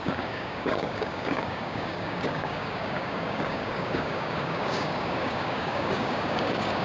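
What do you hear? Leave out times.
A rocky creek rushing over stones, a steady noise that grows louder as the walker comes down to the bank.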